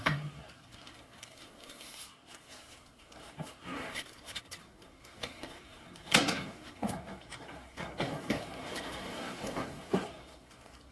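Metal baking tray and the glass door of a countertop electric oven knocking and clattering as the tray is loaded into the oven. The loudest, a sharp clack, comes about six and a half seconds in, with smaller knocks after it.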